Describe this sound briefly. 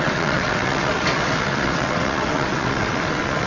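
Steady roar of a working solid-fuel steam boiler house: fire burning in the open firebox over a continuous machinery hum.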